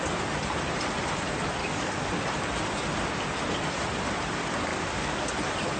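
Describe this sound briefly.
Steady rain falling, with occasional sharper drop ticks.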